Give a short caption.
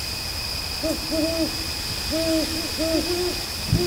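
Burrowing owl hooting softly.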